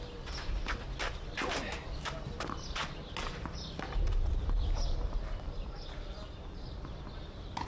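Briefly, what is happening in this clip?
Tennis rally on a clay court: rackets striking the ball and the ball bouncing, heard as a string of sharp, irregularly spaced pops.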